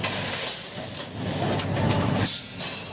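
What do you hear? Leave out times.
Automatic quad-seal bag packaging machine running: a constant hiss of compressed air with repeated short pneumatic bursts and mechanical clatter.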